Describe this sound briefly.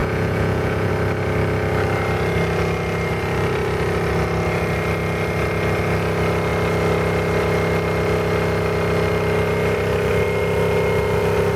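Vintage Briggs & Stratton model NP single-cylinder engine running steadily while driving a Farmaster 600-watt generator.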